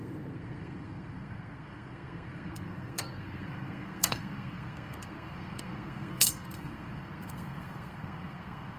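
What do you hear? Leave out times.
Pliers and small metal parts clicking and clinking at a lawn tractor's front wheel hub: scattered sharp metallic clicks.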